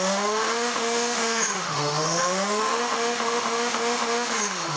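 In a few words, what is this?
car burnout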